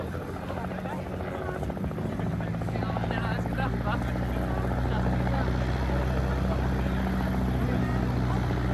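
Bell UH-1D Huey helicopter running on the ground: its Lycoming T53 turboshaft and two-blade main rotor make a choppy low rumble. About two seconds in, this gives way to a steady drone that grows louder.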